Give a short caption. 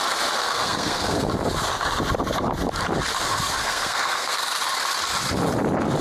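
A steady scraping hiss of edges sliding over hard-packed groomed snow during a run down the slope.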